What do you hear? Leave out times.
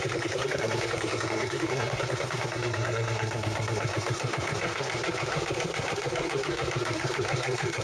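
Field Marshall tractor's single-cylinder two-stroke diesel idling out of gear, a steady, even beat from the engine and exhaust.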